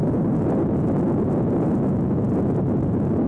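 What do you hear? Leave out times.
Steady wind noise buffeting the microphone: a constant rumbling rush with no distinct events.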